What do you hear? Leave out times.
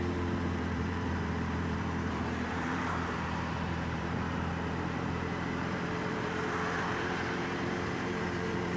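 Auto-rickshaw engine running steadily at high speed with road and wind rush, heard from inside the cabin.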